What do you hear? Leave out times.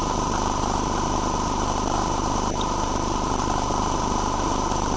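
Steady machine drone with a constant whine, unchanging throughout.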